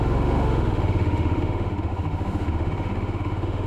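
Royal Enfield Himalayan's single-cylinder engine running steadily at low revs, a rapid even pulse of firing strokes.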